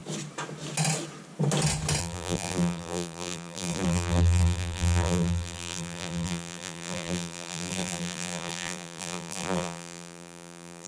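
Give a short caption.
A small brush scrubbing a moped fuel tap's body clean with petrol, in quick, irregular scratchy strokes, with some rag handling.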